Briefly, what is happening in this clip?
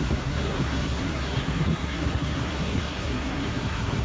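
Steady traffic noise from riding among motor scooters and cars on a city street: engines running, with rushing air over the microphone.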